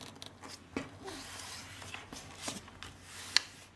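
A magazine page being folded and pressed flat by hand on a table: soft rustling and sliding of paper with a few sharp crinkles, the sharpest about three and a half seconds in.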